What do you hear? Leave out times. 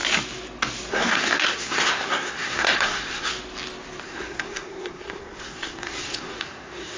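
Sheet of white printer paper rustling and being creased by hand as it is folded on a table, in short, irregular swishes.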